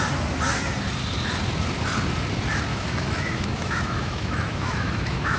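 Crows cawing over and over, roughly two short calls a second, over a low steady background rumble.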